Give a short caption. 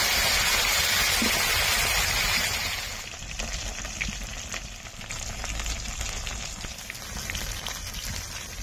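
Tangra fish frying in hot oil in a kadai.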